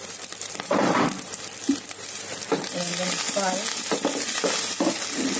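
Raw long-grain rice sizzling as it fries in hot coconut oil, stirred and scraped around the pot with a wooden spatula. There is a louder rasp of grains a little after half a second in, then quick repeated scraping strokes in the second half over a steady sizzle.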